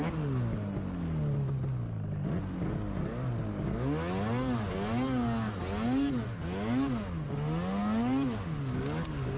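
Arctic Cat mountain snowmobile's two-stroke engine revving up and down as it is ridden through deep powder. The pitch sags over the first two seconds, then rises and falls about once a second as the throttle is worked.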